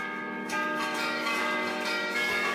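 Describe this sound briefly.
Five church bells, a 1951 Achille Mazzola set tuned in E-flat (slightly flat), rung together at close range in a continuous peal with many overlapping strokes. The sound begins abruptly.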